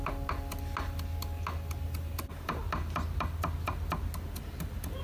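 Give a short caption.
Knife chopping on a thick wooden chopping board.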